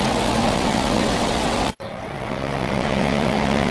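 Electric fan running steadily, a low hum under a broad rush of air as it blows across a model sail. About halfway through the sound cuts out suddenly, then comes back and builds up again over a second or so.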